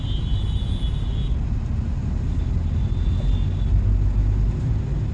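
Car cabin noise while driving: a steady low rumble of engine and road noise heard from inside the car.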